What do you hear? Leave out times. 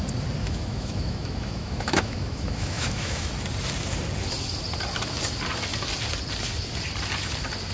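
Insects chirring in a steady high-pitched drone.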